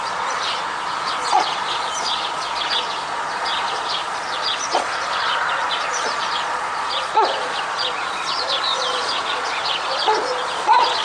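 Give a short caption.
Small birds chirping and singing.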